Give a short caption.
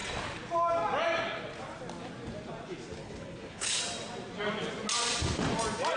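Swords striking in a fencing exchange.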